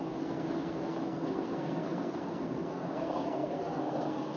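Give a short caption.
Open-top car driving.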